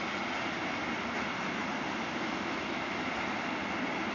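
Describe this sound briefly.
Freight wagons of a long intermodal container train rolling past.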